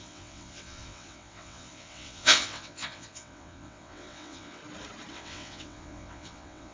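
Dry spaghetti noodles going into a metal pot of hot water, over a faint steady hum. A sharp knock comes about two seconds in, followed by a few lighter clicks.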